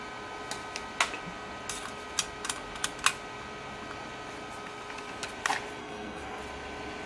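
Scattered sharp small clicks and taps, about eight of them, most in the first three and a half seconds and one more near six seconds in, over a faint steady high whine.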